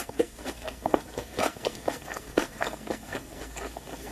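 Close-miked chewing of a mouthful of fresh Vietnamese spring roll: irregular wet clicks and smacks of the mouth.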